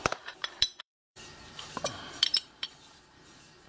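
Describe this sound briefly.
Machined metal adaptor plate and ring being handled and fitted together with hex keys and cap screws: scattered clinks, taps and rubbing of metal parts.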